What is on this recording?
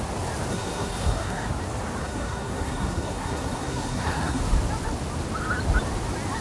Soundscapes > Nature
Pink footed geese at dusk roosting at Aberlady Bay. End of Storm Amy. Line Audio CM4s, ORTF.
wind, bird-calls, soundscape, nature, geese, field-recording, birds, pink-footed-geese, dusk